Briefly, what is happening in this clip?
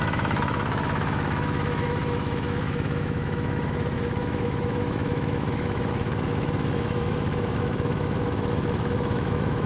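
Single-cylinder Kubota ZT diesel engine of a two-wheel walking tractor chugging steadily under load as its cage wheels puddle a flooded rice paddy.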